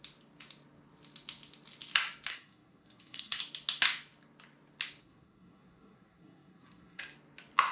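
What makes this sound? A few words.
phone battery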